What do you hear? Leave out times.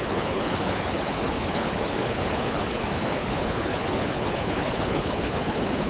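Rushing river water over rapids and a small weir waterfall, a steady dense hiss.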